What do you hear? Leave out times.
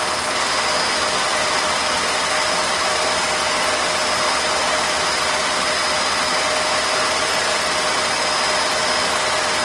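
Home-movie film projector running: a steady mechanical whir with a few held whining tones over a constant hiss.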